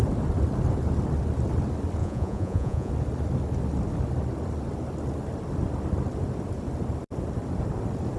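Wind buffeting an outdoor nest-camera microphone: a loud, steady low rumble. The sound drops out for an instant near the end.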